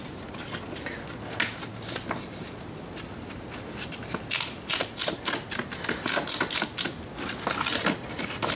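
220-grit sandpaper rubbed by hand back and forth on a wooden wheel spoke. Mostly quiet with a couple of light clicks at first, then from about halfway in a run of quick scratchy strokes, about three a second.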